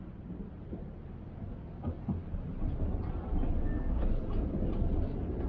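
Articulated tram running past close by on a curved track. Its wheels rumble on the rails with a few clicks, and the sound grows louder as the cars draw level about two and a half seconds in.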